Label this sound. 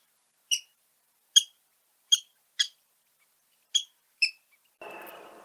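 bird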